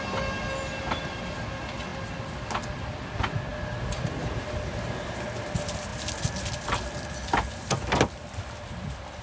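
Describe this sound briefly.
Sheffield Supertram light-rail tram passing close and pulling away over pointwork: a steady whine from the tram with the sharp clicks and knocks of its wheels crossing rail joints and points, growing quieter as it draws off.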